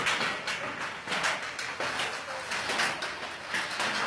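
Torrential rain and hail falling: a loud steady noise dotted with many irregular sharp hailstone impacts.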